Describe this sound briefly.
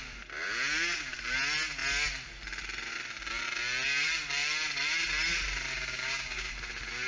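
A DRR 50cc youth quad's small engine revving up and down again and again as it is ridden around a dirt track, its pitch climbing and dropping with each twist of the throttle. Short rushes of noise break in all the way through.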